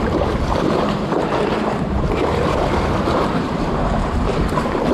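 Stand-up paddleboard paddle pulling through choppy water, with irregular splashing and water slapping around the board, over a steady low rumble of wind on the microphone.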